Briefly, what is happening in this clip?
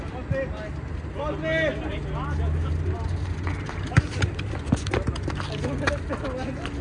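People talking at a distance, with scattered sharp knocks.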